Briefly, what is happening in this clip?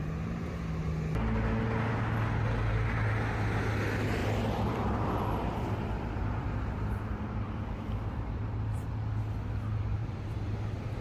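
Road vehicle running.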